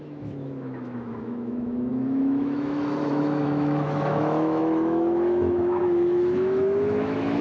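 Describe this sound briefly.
McLaren 650S twin-turbo V8s accelerating hard through the gears, one car after another. The engine note climbs steadily and drops sharply at each upshift.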